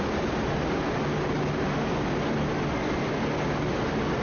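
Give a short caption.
Broad-gauge freight train's container flat wagons rolling past close by, a steady loud noise of steel wheels running on the rails.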